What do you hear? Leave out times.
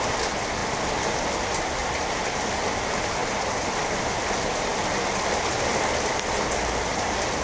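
Heavy thunderstorm rain falling steadily in a squall line.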